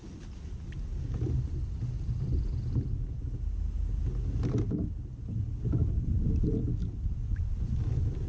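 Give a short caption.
Wind buffeting an action-camera microphone.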